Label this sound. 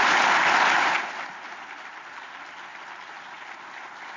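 audience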